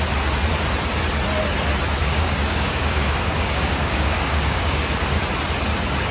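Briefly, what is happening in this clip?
Steady rain on a tin roof: an even hiss with a low rumble underneath that swells and fades.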